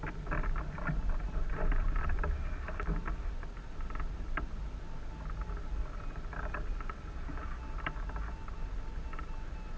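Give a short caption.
Airflow buffeting a camera mounted on a hang glider's wing in flight: a steady low rumble with crackling gusts. A faint high beeping from the variometer comes and goes over it, which in thermaling flight signals the glider climbing in lift.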